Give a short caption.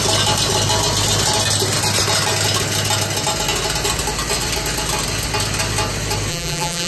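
Screw and bonded washer assembly machine running: rapid, busy clicking of parts moving through its rotary dial and feed tooling over a steady hum and hiss.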